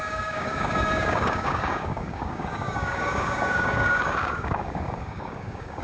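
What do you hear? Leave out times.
Electric mountainboard's motors whining over the rough rumble of its wheels rolling.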